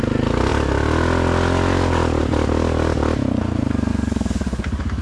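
Suzuki King Quad 750 ATV's single-cylinder four-stroke engine running through an HMF Performance series aftermarket exhaust, the revs rising about half a second in and falling back about three and a half seconds in.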